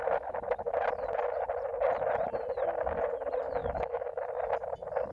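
A dense, continuous chorus of many animal calls, with rapid overlapping chatter.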